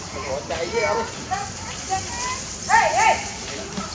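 Infant long-tailed macaque giving a run of short, high, wavering whimpering calls. A louder pair of rising-and-falling cries comes about three seconds in. These are distress calls of a hungry infant begging for food that its mother will not share.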